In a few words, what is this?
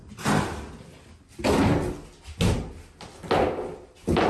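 demolition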